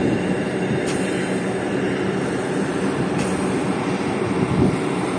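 Steady rumbling noise on the open deck of a moving LPG tanker: wind buffeting the microphone over a low, even hum from the ship's machinery.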